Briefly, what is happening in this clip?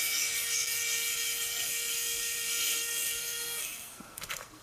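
Xiaomi WowStick 1F+ electric precision screwdriver whirring steadily as it backs out a drone motor's mounting screws.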